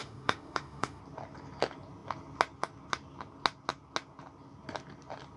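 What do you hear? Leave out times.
White blackboard chalk being bitten and chewed close to the microphone.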